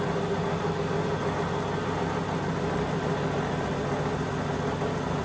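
Wadkin AGS 10-inch table saw running steadily on its 2.2 kW single-phase electric motor, just switched on: a loud, even hum with a thin high whine over it.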